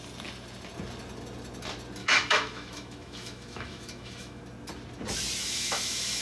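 Two sharp knocks close together, about two seconds in, as the nonstick pan is handled. A little after five seconds a kitchen tap starts running with a steady rush of water.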